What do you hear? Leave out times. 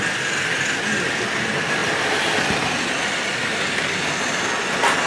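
Plarail battery-powered toy trains running on plastic track: a steady small-motor whine with the clatter of plastic wheels over the track joints.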